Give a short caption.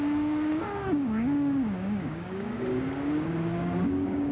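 Cattle bawling in a herd being driven.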